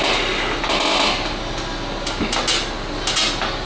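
A back-pressure cable-and-pulley lifting machine loaded with weights gives a few faint, scattered clinks and knocks while a heavy lift is pulled and held.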